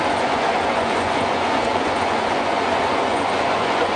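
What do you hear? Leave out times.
Steady road and tyre noise of a car driving at expressway speed through a road tunnel: an even rushing noise with no breaks.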